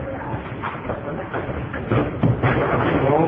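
Indistinct voices talking in the background, louder in the second half, with a couple of short sharp clicks.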